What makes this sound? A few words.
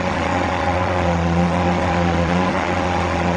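harvester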